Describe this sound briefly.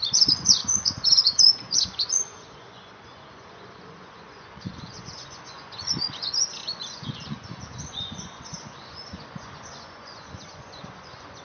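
A chorus of small songbirds, many short high chirps and trills overlapping.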